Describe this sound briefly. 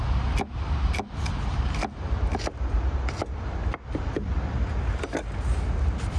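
Chef's knife chopping green chili peppers on a wooden cutting board.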